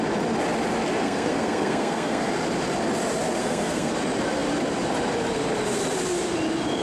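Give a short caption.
Steady loud rumble of a New York City subway train in the tunnel.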